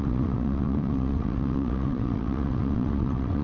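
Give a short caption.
Steady road noise from a car being driven: tyre rumble and engine hum at an even, unchanging level.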